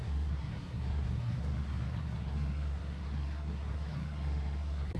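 Jeep Wrangler's engine running steadily at low revs, a low continuous rumble.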